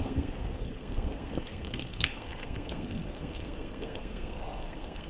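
Hands being rinsed with water: light, irregular splashing and dripping.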